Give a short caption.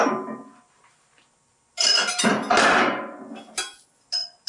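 Iron weight plates clanking and scraping against each other as they are lifted and set down onto a stack: a series of loud metallic clanks with ringing, the plates adding load to a knife-lock test rig.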